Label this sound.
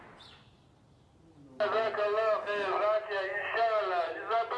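explosion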